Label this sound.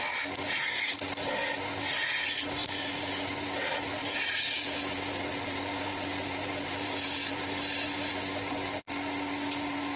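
wood lathe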